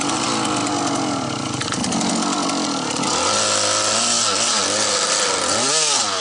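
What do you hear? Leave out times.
Dirt bike engine running under way, revving up and down again and again as the throttle is opened and closed.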